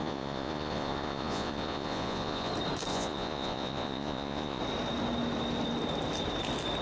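A distant train approaching on the rails: a steady high-pitched whine over an even background rumble, with a couple of short clicks.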